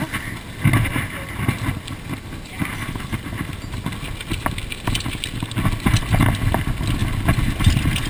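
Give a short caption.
Mountain bike rolling fast over a dirt singletrack: a low, uneven rumble of tyres and frame over the bumpy ground, with scattered rattles and knocks.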